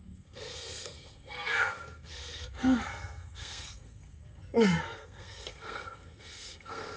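A man breathing hard in sharp, gasping breaths, two of them, about two and a half and four and a half seconds in, ending in short falling groans that are the loudest sounds.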